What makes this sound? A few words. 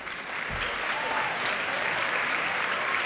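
audience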